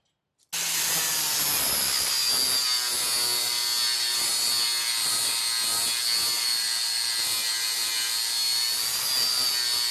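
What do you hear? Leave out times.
A 4.5-inch angle grinder with a 40-grit flap disc grinding down rivet heads on steel bed-frame angle iron: a steady high whine and hiss.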